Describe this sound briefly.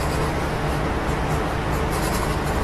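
Pencil writing on a graph-paper notebook.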